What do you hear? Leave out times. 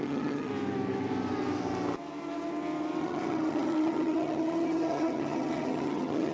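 Several superbike racing motorcycle engines running at high revs, their pitch rising and falling as they accelerate and back off.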